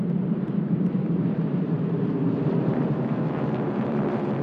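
The Pratt & Whitney R-1340 Wasp radial engines of about fifteen North American Harvard / T-6 / SNJ trainers flying in formation, droning together in a steady, dense chorus.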